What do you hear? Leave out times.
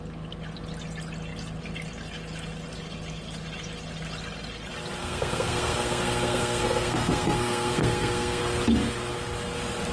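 Steady low hum.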